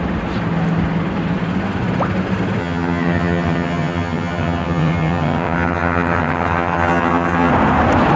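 City street traffic: a low steady engine hum, then the rush of passing traffic swelling louder about five and a half seconds in.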